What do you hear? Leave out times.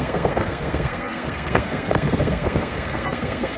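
Passenger train running along the track, heard from an open carriage window: wind buffeting the microphone over a steady rumble and rattle of the moving coach.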